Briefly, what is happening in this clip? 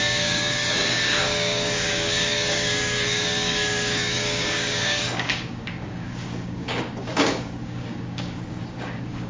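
Electric dog grooming clippers fitted with a guard comb, running with a steady buzzing hum as they cut through a puppy's thick body coat.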